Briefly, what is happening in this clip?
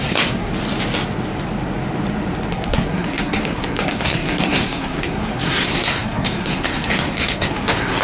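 Handling noise.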